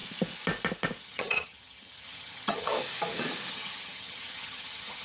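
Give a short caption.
Wooden spoon stirring a dry mix of rolled oats and corn flour in a bowl, with scraping and many sharp taps against the side of the bowl.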